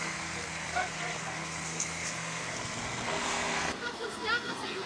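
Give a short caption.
A vehicle engine running steadily with a low hum, under faint distant voices.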